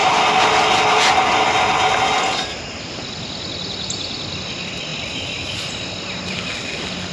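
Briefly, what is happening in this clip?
A propane camp stove burner runs with a steady hiss and hum.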